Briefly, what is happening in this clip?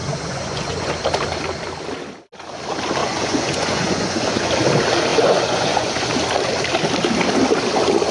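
Steady splashing and trickling of moving water.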